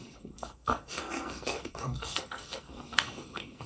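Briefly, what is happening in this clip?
A man eating curried duck by hand: biting into the meat and chewing with the mouth open, with many quick, irregular wet smacking clicks.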